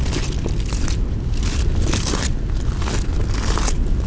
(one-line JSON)
{"title": "Budle Cottages, Bamburgh, UK - walking the parabolic ... on a beach ...", "date": "2019-11-05 06:20:00", "description": "walking the parabolic ... on a beach ... parabolic ... flapping trousers ... small stream ... walking on ... bird call ... curlew ...", "latitude": "55.61", "longitude": "-1.76", "altitude": "1", "timezone": "Europe/London"}